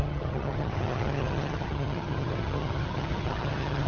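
Steady rush of high floodwater pouring through a spillway's gates, a constant noise heavy in the lows.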